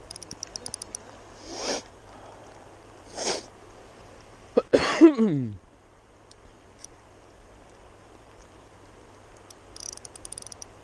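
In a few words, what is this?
fishing reel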